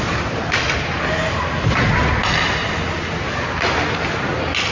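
Ice hockey play: several sharp clacks of sticks hitting the puck, over a steady hiss of skates on the ice.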